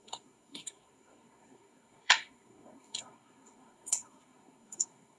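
Radish slices dropped one by one into a pan of broth, each landing with a short faint plop; about seven in all, the loudest a little over two seconds in.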